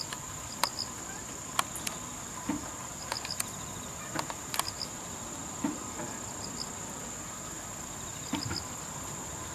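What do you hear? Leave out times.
Outdoor insects: a steady high trill runs throughout.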